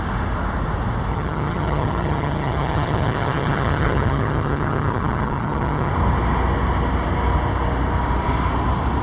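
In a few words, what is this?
traffic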